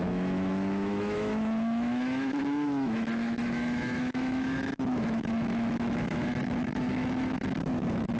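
Two-stroke sport motorcycle engine heard from the rider's seat. It revs up for about three seconds, drops sharply at an upshift, then holds a steady high-revving note as the bike pulls away. Wind noise runs underneath.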